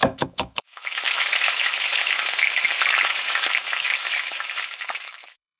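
A quick run of knife chops on a cutting board, about five a second, stopping a little over half a second in; then food sizzling in a hot pan, which fades out about a second before the end.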